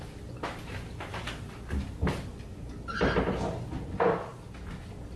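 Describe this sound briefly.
Cutlery knocking and scraping on ceramic dinner plates in scattered short clinks while a meal is cut up and eaten.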